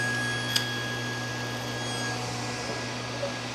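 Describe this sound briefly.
Table saw running steadily while a wide wooden panel is pushed along the fence over the blade, cutting a tenon shoulder deeper in another pass. A few light knocks of the panel and hands against the saw.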